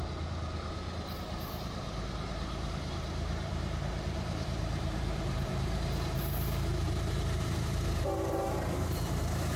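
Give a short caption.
Canadian Pacific diesel freight locomotives approaching, their low engine rumble growing steadily louder.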